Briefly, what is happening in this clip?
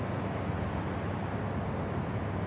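Steady airliner cabin noise at cruise: the engines and the rushing airflow make an even, unbroken noise that is heaviest in the low end.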